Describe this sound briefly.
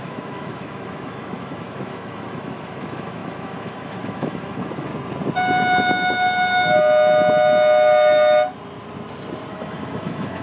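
Ride-on miniature railway locomotive running steadily along the track.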